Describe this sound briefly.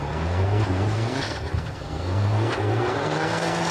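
Mitsubishi Lancer Evolution rally car's turbocharged four-cylinder engine accelerating hard on gravel. The revs climb in several rises, each cut by a drop at a gear change.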